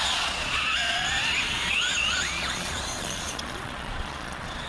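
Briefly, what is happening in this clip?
Traxxas Slash 4x2 RC short-course truck's motor whining, its pitch rising and falling over and over as the throttle is worked, over the crunch of tyres on dirt.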